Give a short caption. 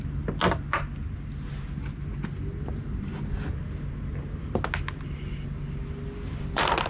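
Short clicks and rustles of small parts and paper being handled.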